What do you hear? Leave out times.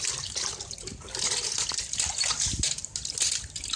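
Water splashing and dripping as a hand net lifts catfish fingerlings out of a bucket and tips them onto a plastic-barred sorting crate, with many short wet patters and slaps of wriggling fish.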